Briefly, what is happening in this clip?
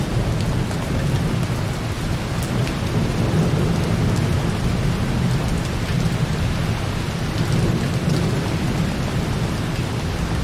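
Light rain, its drops hitting a window very softly and steadily, with distant thunder rumbling low in the background and swelling a few times.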